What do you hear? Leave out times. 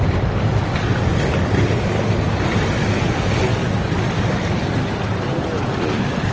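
Steady low drone of a river cruise boat's engine under a rushing noise of wind and water on the microphone.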